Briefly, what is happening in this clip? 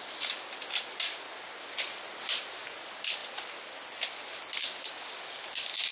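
Wood and bamboo fire crackling.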